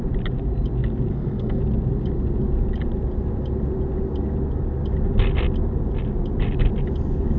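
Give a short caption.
Cabin sound of a 2023 Suzuki Dezire with a manual gearbox, driving: a steady low road rumble in which the engine is barely audible. Over it come scattered light rattles from a phone camera knocking against the dashboard and a rosary hitting the dash cam.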